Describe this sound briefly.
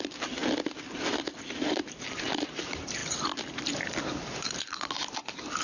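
Ice cubes being crunched, bite after bite, in quick irregular crunches.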